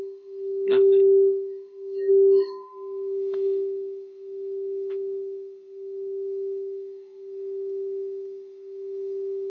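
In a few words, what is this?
singing bowl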